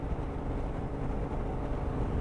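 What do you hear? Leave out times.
Royal Enfield Interceptor with an 865cc big-bore parallel-twin engine, high-flow headers and mufflers, running at road speed, its engine drone mixed with wind rush on the helmet microphone.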